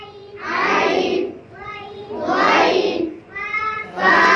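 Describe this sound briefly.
A class of children chanting the letters of the Arabic alphabet in call and response.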